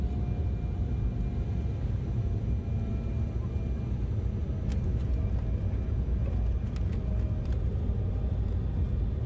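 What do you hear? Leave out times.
Steady low rumble of engine and airflow noise heard inside the cabin of an Embraer E190 airliner during landing and the rollout down the runway.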